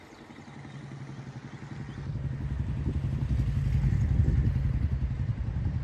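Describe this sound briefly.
Motor vehicles driving past with a low engine drone.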